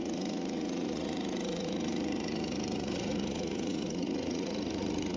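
Power hammer running and shaping a sheet-metal panel with very rapid, even blows over a steady motor hum. It starts abruptly.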